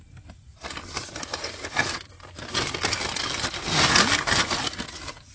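Stickers being shuffled and sorted by hand: paper crinkling and rustling, starting about half a second in, loudest near the middle and dying away shortly before the end.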